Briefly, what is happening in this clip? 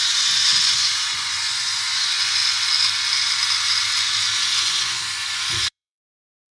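Philips OneBlade electric trimmer with a 5 mm comb attachment running steadily, its buzz mixed with the rasp of the blade cutting beard stubble as it is drawn up the neck and jaw.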